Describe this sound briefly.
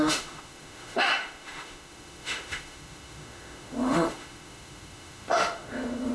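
Lhasa apso puppy giving several short, sharp barks with low growls between them.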